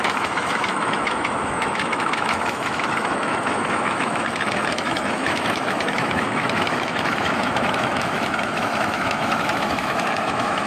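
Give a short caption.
Ride-on miniature railway train rolling past, a long string of small cars with steel wheels clattering steadily over the track.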